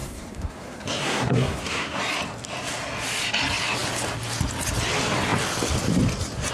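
Irregular rubbing, scraping and knocking of sheets of insulation being handled and shifted onto a truck camper's roof.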